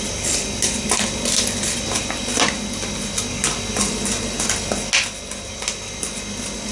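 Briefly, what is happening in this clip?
A spoon clicking and scraping in a plastic bowl of corn sticks in milk, with quiet eating.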